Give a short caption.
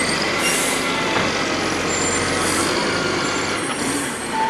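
Garbage truck driving slowly along a street, its diesel engine running with a whine that rises and falls several times as it pulls away and slows. Short, sharp air-brake hisses come again and again throughout.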